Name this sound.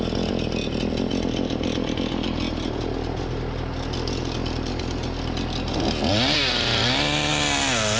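chainsaw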